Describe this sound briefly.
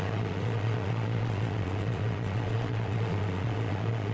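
Steady low machine hum with an even hiss over it, like a fan running.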